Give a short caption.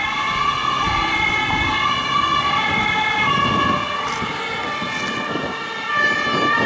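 Two German two-tone emergency-vehicle sirens (Martinshorn) on an ambulance and an emergency doctor's car, each alternating between two notes.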